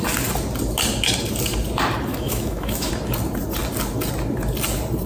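A few faint, scattered clicks and ticks of a screwdriver tightening the screw that fixes a prosthetic foot to its pylon tube, over a low steady room hum.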